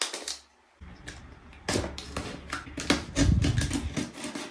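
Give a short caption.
Hands unboxing miniature toy kitchen pieces: irregular bursts of rubbing and rustling with light clicks and taps, separated by short pauses.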